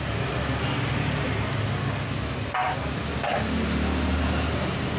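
Two sharp clinks of hand tools against the motorcycle engine's metal parts, the louder one about halfway through and a weaker one under a second later, over a steady low background rumble.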